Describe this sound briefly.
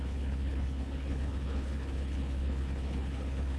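Steady drone of a 1966 Mooney M20E's four-cylinder Lycoming IO-360 engine and propeller, heard from inside the cabin: a low constant hum that holds the same pitch and level throughout.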